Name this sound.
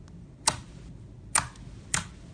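slime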